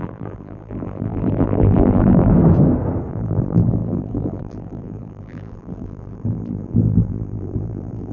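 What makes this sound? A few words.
thunder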